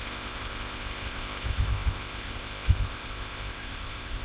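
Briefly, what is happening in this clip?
Off-road go-kart's small engine running steadily under load at speed, driving through a belt-type torque converter. Gusts of wind buffet the helmet microphone now and then as a low rumble.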